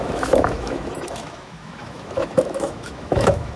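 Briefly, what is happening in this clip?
Motorcycle engine running.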